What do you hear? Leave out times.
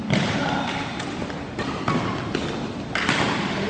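Badminton doubles rally.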